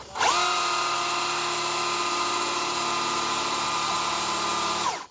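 Traxxas Unlimited Desert Racer RC truck doing a burnout: its brushless motor spins up almost at once to a steady high whine over the hiss of tyres spinning on concrete. It holds for about five seconds, then winds down quickly.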